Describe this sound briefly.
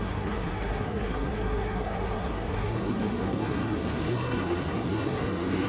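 Big V8 pickup-truck engines running loud at the drag strip.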